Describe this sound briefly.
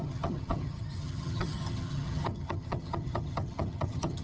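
Meat cleaver chopping cooked meat on a wooden chopping block.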